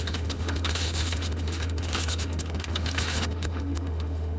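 Hand ratchet clicking rapidly as it tightens the bolt of a new alternator belt idler pulley with a 16 mm socket; the clicks thin out near the end. A steady low hum runs underneath.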